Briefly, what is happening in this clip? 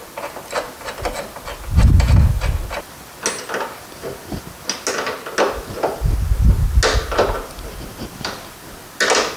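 Scattered metal clicks and taps as a hand wrench turns the bolts holding the brake-booster standoff bracket to the firewall, with a few dull low thumps in between.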